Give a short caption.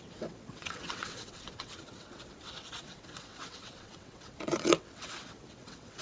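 Scissors snipping through layered cloth, cutting slits into the edge of a fabric flower to form petals.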